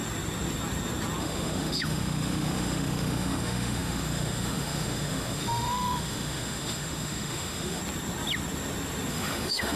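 Forest ambience: a steady high thin whine over a low murmur, broken by a few short, high squeaks that drop steeply in pitch, one about one and a half seconds in and two near the end, and a brief flat whistle near the middle.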